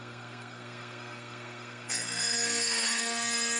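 Bench saw-chain grinder: its motor hums steadily, then about two seconds in the grinding wheel is brought down onto a chain cutter tooth and grinds loudly for about two seconds.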